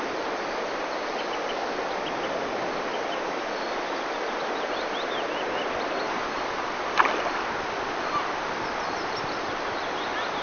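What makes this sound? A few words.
ambience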